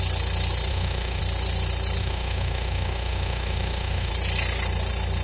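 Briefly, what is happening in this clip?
Small Schulz Air Plus diaphragm air compressor switched on, running with a steady hum and even pulsing from its electric motor and diaphragm pump.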